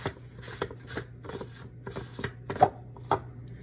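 Irregular clicks and scrapes of a utensil working through thick, freshly blended sesame paste (tahini) in its container, about ten in all, over a steady low hum.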